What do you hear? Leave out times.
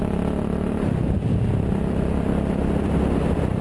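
Motorcycle engine running as the bike is ridden along a lane.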